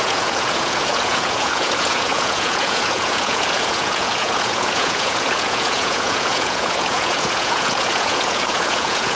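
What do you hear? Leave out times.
Mountain stream flowing over rocks: a steady rush of water.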